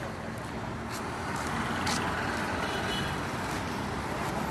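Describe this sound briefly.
Street traffic noise: a steady rumble of vehicle engines and tyres on a busy city road.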